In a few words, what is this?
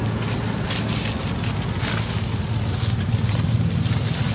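traffic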